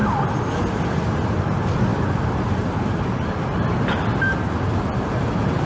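Steady street background noise, with a distant siren faintly gliding up and down for a moment near the start.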